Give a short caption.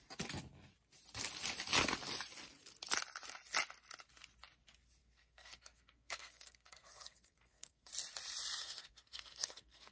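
Paper and cardboard jewellery packaging being handled and opened: irregular crinkling and tearing of paper, close up.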